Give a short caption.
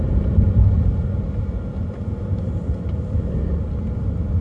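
Car driving on an asphalt road, with steady low engine and tyre rumble.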